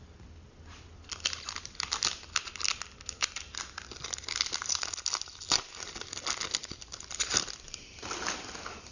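Wrapper of a trading-card pack being torn open and crinkled by hand, a run of quick crackles from about a second in until near the end.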